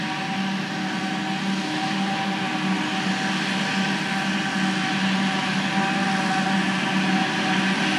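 John Deere self-propelled forage harvester chopping grass silage and blowing it into a trailer: a steady machine drone with a high whine over it, growing slowly louder as the machines come closer.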